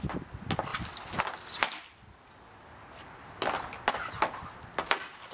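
Hockey stick blade and puck knocking on a plastic shooting pad: a quick run of sharp clacks, a pause of about a second and a half, then another cluster of clacks.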